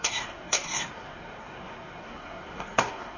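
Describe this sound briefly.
Metal ladle stirring gravy in a pressure cooker, knocking and clinking against the pot's rim and sides in a few scattered strokes.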